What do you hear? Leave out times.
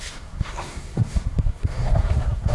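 Footsteps of a person walking, irregular soft thuds growing louder as they come close, with a few brief rustles.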